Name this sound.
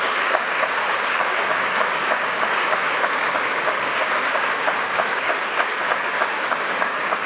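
audience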